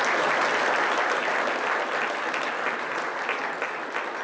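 Audience applauding, loudest at the start and slowly fading.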